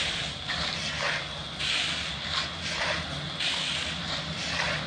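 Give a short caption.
Crushed-stone gravel being shovelled.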